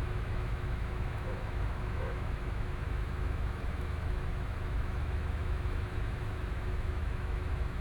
Sec., Xinsheng N. Rd., Zhongshan Dist. - Intersection corner
Intersection corner, Environmental sounds, Traffic Sound, Binaural recordings, Zoom H4n+ Soundman OKM II
Zhongshan District, Taipei City, Taiwan, February 2014